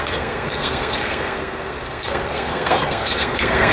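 Wire whisk scraping and clicking faintly against an Erie cast iron skillet as thick mushroom gravy is stirred. It is softest about halfway through.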